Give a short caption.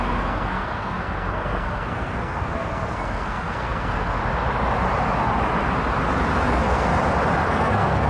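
Road traffic on a dual carriageway: lorries and cars passing one after another, each pass a swell of tyre noise and diesel hum, about five in all.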